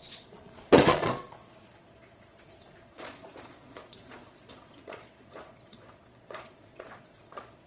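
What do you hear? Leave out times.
A stainless steel pot of boiled pasta shells knocking and clanking.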